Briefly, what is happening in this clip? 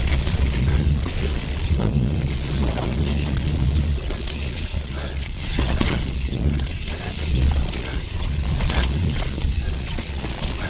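Santa Cruz Megatower mountain bike riding fast down a dirt singletrack. Tyres rumble over the ground and the frame rattles and knocks over bumps.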